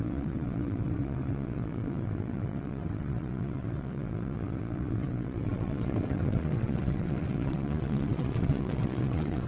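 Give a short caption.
Automatic car wash heard from inside the car: a steady low rumble of the wash machinery and spraying water, with the hanging soft-cloth strips slapping and rubbing over the windshield.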